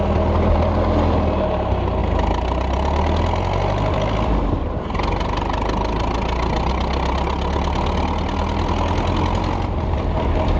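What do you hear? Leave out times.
1927 Ford Model T four-cylinder engine of a homemade tractor running steadily as the tractor drives along.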